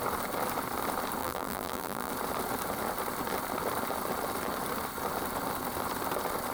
Sound effects > Other mechanisms, engines, machines
Rock Tumbler
Tumbler with small stones. Recorded with a TASCAM DR-05X.
Crush, Grind, Stone